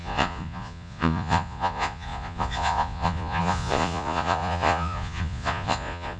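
Repeated metal knocks, clunks and scrapes as a Chevy Cruze's front catalytic converter is shoved by hand up into place against the exhaust flange and underbody heat shields, over a steady low hum.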